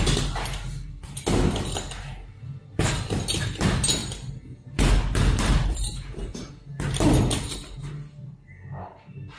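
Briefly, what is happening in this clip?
Boxing gloves punching a leather Fairtex heavy bag: repeated dull thuds in quick combinations of two or three, with short pauses between them.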